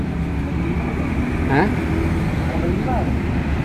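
Road traffic going by: a steady low rumble of passing vehicles, with a short spoken word over it.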